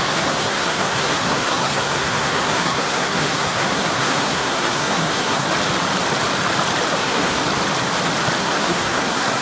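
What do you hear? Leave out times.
A small rocky stream rushing and splashing over boulders in a steady, unbroken flow.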